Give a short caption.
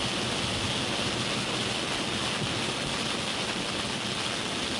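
Maltese ground fireworks (nar tal-art), spinning fire wheels and spark fountains burning at full blaze: a loud, steady rushing hiss of burning composition and spraying sparks.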